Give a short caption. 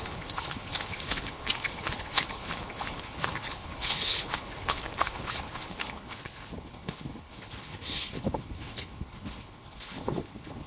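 Footsteps through dry fallen leaves on a woodland trail: a long, irregular run of light crunching and rustling steps, with a few longer brushing rustles.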